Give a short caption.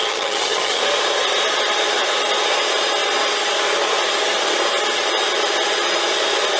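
Electric hand mixer running steadily, its beaters whipping egg whites and sugar in a glass bowl toward soft peaks, with a rubbing, scraping whir.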